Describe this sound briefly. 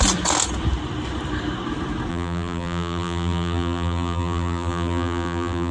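Steady low background rumble.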